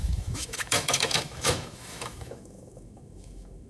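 Drafting tools handled on a drawing board: a low rub as the plastic set square is shifted across the paper, then a quick run of sharp clicks and taps lasting under a second, the loudest two about three-quarters of a second apart.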